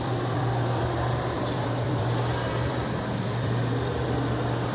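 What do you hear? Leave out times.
Steady low mechanical hum over a constant background rush, unchanging throughout.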